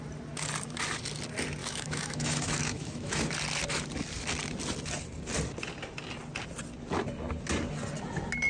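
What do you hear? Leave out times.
Shopping-cart and grocery handling: clicks and clunks as an Aldi cart's coin lock is worked, crinkling plastic packaging, and items knocking into a wire shopping cart.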